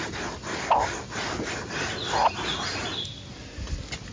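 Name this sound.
rubbing vinyl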